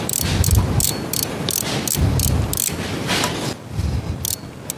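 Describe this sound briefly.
Ratchet socket wrench clicking as the radiator's coolant drain bolt is screwed back in and tightened.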